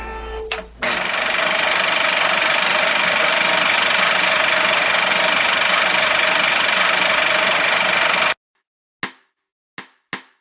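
A loud, steady rushing noise with a faint hum in it, cutting off suddenly about eight and a half seconds in; then five short, sharp hits, each dying away quickly.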